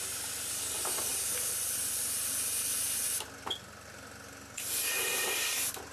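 Sparmax DH-103 airbrush spraying thinner through into a cleaning pot to flush out leftover paint: a hiss of about four seconds, a pause, then a shorter burst about four and a half seconds in, over a steady low hum.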